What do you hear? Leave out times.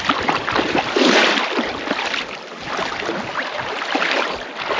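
Wading through shallow seawater, a dog and a person.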